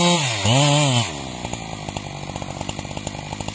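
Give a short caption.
Husqvarna 372XP two-stroke chainsaw at full throttle finishing a cut through a log.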